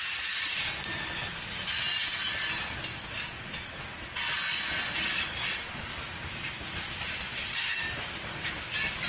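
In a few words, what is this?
train wheels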